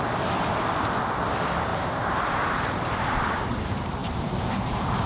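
Road traffic going by: a steady engine rumble under a rushing hiss of tyres and air.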